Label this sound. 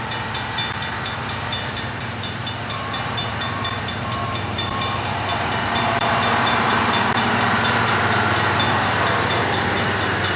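railway maintenance equipment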